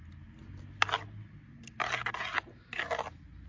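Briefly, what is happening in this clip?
A spoon scraping and stirring thick yogurt in a glazed clay pot: a run of short scrapes and wet clicks coming in bursts.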